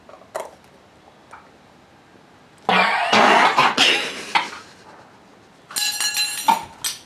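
Harsh coughing and sputtering from people choking on a mouthful of dry ground cinnamon: about three seconds of quiet, then a loud coughing fit, and a shorter, strained, higher-pitched gagging cough about six seconds in.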